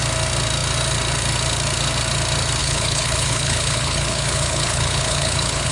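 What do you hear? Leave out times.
Container delivery truck's engine running at a steady idle, with an even low pulsing beat.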